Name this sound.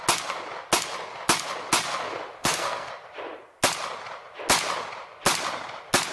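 rifle gunfire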